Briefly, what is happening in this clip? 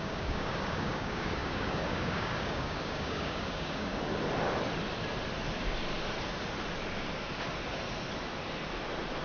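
Airbus A320-214 jet airliner's CFM56 engines running as it lands and rolls out on the runway: a steady jet rumble and roar with a few louder swells.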